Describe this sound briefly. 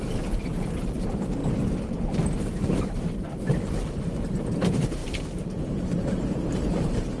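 Bus engine and road noise heard from inside the cab while driving, a steady low drone.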